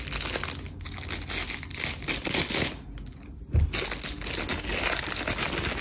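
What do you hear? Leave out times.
Clear plastic wrapping crinkling as it is torn open and pulled off a rolled diamond-painting canvas.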